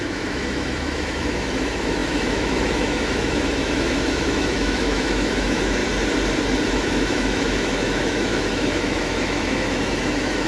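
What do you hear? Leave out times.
Philips air fryer cooking.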